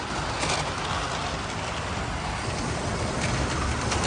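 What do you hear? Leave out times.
Model trains running on layout track.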